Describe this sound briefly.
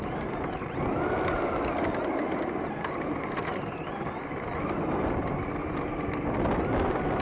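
Traxxas Slash 2WD RC short-course truck driving, heard from a camera on its body: an electric motor whine rising and falling with the throttle over tyre and gravel noise.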